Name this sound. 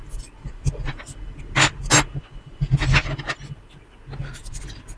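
metal parts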